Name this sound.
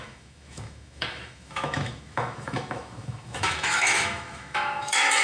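power drill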